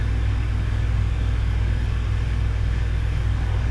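Steady low hum of the TMS printhead-cleaning machine's pump as it circulates distilled water through the printhead.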